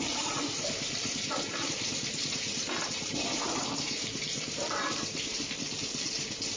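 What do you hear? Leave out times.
Hot oil sizzling steadily as chicken pieces fry in an aluminium kadai, with a few short clinks and scrapes of a perforated steel skimmer against the pan and plate.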